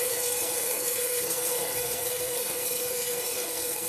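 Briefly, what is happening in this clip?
A large horizontal band sawmill running, its band blade cutting lengthwise through a big log: a steady, hissing sawing noise over a steady hum from the machine.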